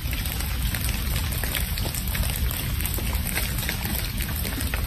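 Open wood fire of brushwood and branches crackling, with irregular sharp pops over a steady low rumble.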